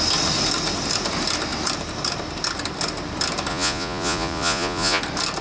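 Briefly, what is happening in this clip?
Ratchet wrench clicking rapidly on an air-conditioner condensing unit's refrigerant service valve stem as the valve is opened back up after a pump-down test.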